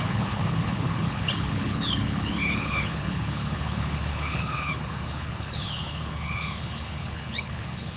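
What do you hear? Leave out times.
Birds calling in a forest.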